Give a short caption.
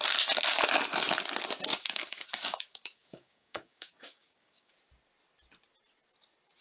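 Foil trading-card pack being torn open and crinkled by hand, in two long stretches of crackling.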